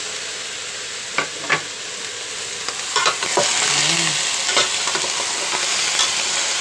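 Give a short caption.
Raw chicken pieces sizzling as they are dropped into a hot aluminium pot of sautéing ginger, garlic, onion and tomato.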